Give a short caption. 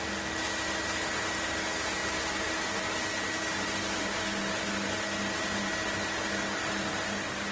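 Bona rotary floor sanding machine running steadily with a Norton Sand Dollar foam-backed abrasive disc, cutting back a coated timber floor between coats, with its dust extraction drawing through the hose. It makes an even motor hum over a steady rush of air.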